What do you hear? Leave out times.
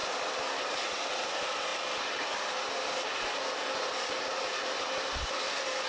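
Drybar hand-held blow dryer running at a steady speed, a constant rush of air with a faint steady hum, while the hair is round-brushed dry.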